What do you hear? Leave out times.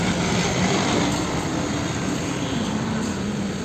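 Steady vehicle engine noise: an even rushing sound with a low hum that sinks slightly in pitch.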